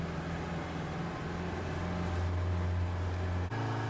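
Boat's outboard motor running under way, a loud steady drone with the rush of water and wake. About three-quarters of the way through it switches abruptly to a different, steadier hum.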